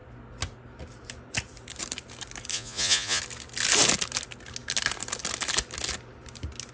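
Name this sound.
card pack wrapper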